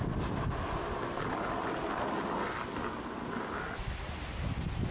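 Gusty wind buffeting the microphone, a rough low rumble that rises and falls.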